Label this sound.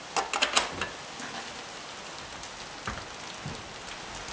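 rain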